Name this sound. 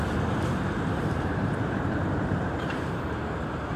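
road traffic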